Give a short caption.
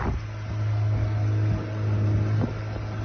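A small wooden fishing boat's engine running at a steady speed, a constant low hum. Water splashes and slaps against the hull, and wind buffets the microphone.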